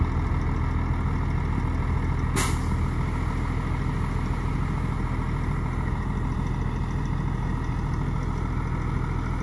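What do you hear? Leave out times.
Heavy diesel engine of earthmoving machinery running steadily under load.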